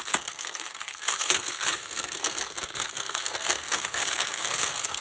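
Clear plastic packaging bag crinkling in the hands as it is opened and handled, with many small crackles.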